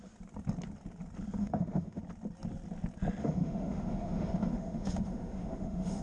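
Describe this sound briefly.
Mountain bike ridden over a rough, rocky dirt trail: a steady rumble from the tyres on stones and gravel, with frequent sharp knocks and rattles as the bike hits rocks.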